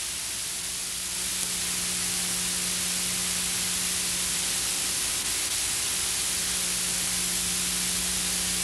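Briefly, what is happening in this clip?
Steady hiss and static with a faint low hum under it, the noise floor of an old 16mm film soundtrack transferred to video.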